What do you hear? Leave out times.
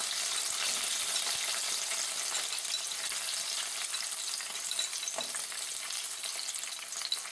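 Spring rolls deep-frying in a wok of oil at medium heat.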